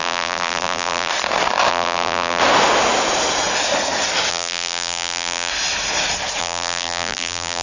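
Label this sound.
firecrackers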